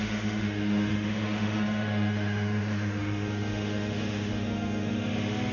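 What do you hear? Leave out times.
Small youth ATV engine running steadily as the quad rides across the dirt.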